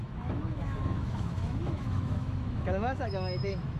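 Steady low rumble of street traffic, with a person talking briefly about three seconds in.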